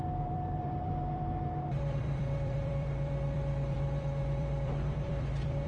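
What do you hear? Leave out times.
Concrete boom pump truck running steadily, its diesel engine driving the pump while concrete is placed through the boom.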